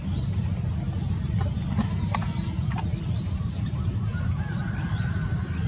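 Outdoor forest ambience: a steady low rumble under an insect chirping in an even pulse, about three a second, with several short rising whistles and one sharp snap about two and a half seconds in.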